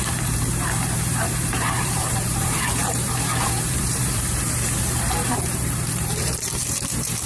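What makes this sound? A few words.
frying pan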